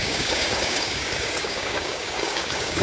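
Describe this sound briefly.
Strong gusty wind buffeting the microphone, over choppy lake water with waves washing onto the shore.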